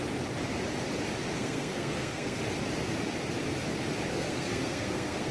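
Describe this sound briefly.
A muddy river in full flood, its fast brown water churning through standing waves with a steady rushing noise.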